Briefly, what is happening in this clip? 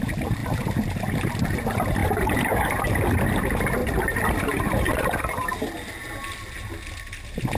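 A scuba diver's regulator breathing, heard underwater.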